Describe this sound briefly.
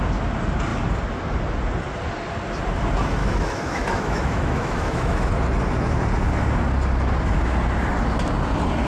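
Road traffic going by steadily.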